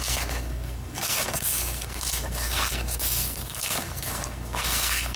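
Pages of a handmade journal of coffee- and tea-stained vintage papers turned by hand, soft paper rustling in about three short swishes.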